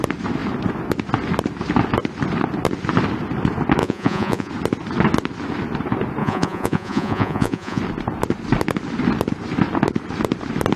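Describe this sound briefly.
Fireworks display.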